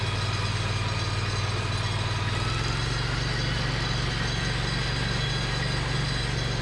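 Predator 670 V-twin engine running steadily. About two and a half seconds in, its note steps up slightly as the engine speed picks up a little.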